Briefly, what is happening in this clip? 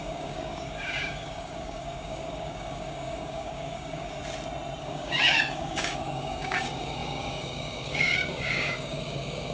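Coleman Northstar dual-fuel pressure lantern burning with a steady hiss.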